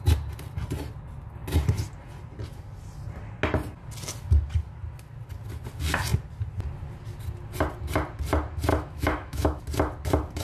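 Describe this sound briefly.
Kitchen knife slicing bell pepper and onion on a wooden cutting board.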